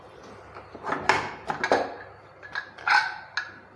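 Aluminium pressure cooker being opened: a run of short metal clanks and clinks as the weight and lid are taken off, from about a second in until near the end.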